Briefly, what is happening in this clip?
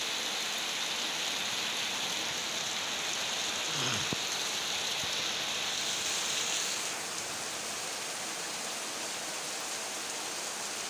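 Heavy tropical downpour: a dense, steady hiss of rain pouring onto the bare ground of the yard.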